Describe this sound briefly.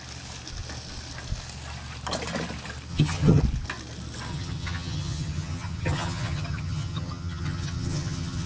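Watering can with a rose head sprinkling liquid onto grass and plants, with a couple of dull thumps.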